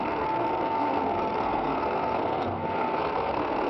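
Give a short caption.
Backhoe engine running steadily with a high whine that wavers slightly in pitch, while its bucket presses down on a wrecked car.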